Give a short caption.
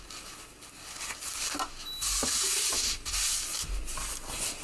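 Fabric and foam stabiliser rustling and rubbing as a patchwork pocket is handled and smoothed on a cutting mat, in irregular bursts with soft bumps.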